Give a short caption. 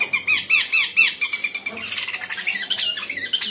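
A pelanduk semak (a Malacocincla babbler) singing in long bouts of rapid notes and falling slurs, each bout opening with a fast trill.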